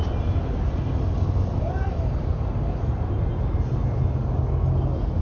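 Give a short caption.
A vehicle engine runs close by amid street traffic, a steady low hum.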